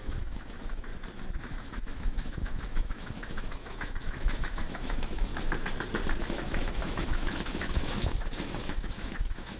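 Wheeled suitcase rolling over a tiled floor: a steady rumble with rapid clicks as the wheels cross the tile joints.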